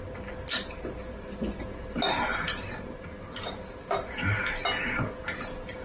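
A spoon clinking and scraping against a porcelain bowl as food is scooped up: a few sharp clinks, the loudest a little past one and a half seconds in.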